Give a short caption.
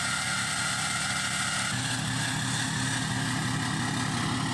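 Cold start of a 2018 Ram 3500's turbodiesel engine.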